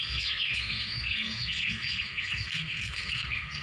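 A chorus of many small birds chirping and twittering, a continuous overlapping run of quick, high chirps.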